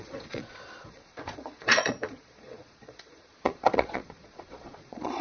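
A few scattered handling clicks and knocks: one sharp click about two seconds in, a cluster of knocks around four seconds, and a short rustle near the end.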